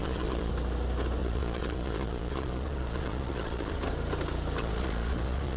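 Honda Click scooter's single-cylinder engine pulling steadily up a rocky dirt trail, a constant low drone, with frequent small clicks and knocks from stones and ruts under the wheels.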